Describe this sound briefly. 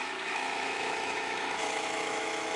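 Festool electric jigsaw cutting through a plywood board, running steadily with its pitch stepping several times along the cut.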